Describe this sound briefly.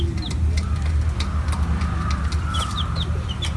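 Caged quail and baby chicks calling: a steady scatter of high cheeps and chirps.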